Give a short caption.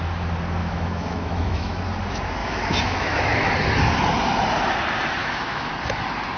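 A car engine running with a steady low hum.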